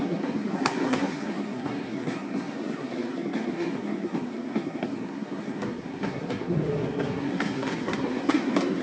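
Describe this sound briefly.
Railway carriage running along the track: a steady rumble of wheels on rails, with irregular sharp clicks as the wheels pass over rail joints.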